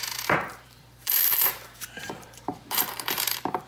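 Wheat pennies tipped out of an opened paper coin roll onto a wooden table, clinking against each other and the tabletop in several short bursts, with one sharp clack about half a second in.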